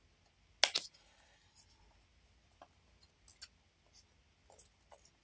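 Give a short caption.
Small cardboard blind box being opened by hand: irregular sharp clicks, scrapes and paper rustles as the flaps and tabs are pulled open.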